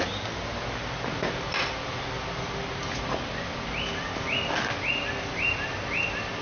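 Sharp clicks and knocks of a steel bolt and hand tools being handled and set down on a wooden workbench, the loudest a little under two seconds in. From about four seconds in come five short, evenly spaced high chirps.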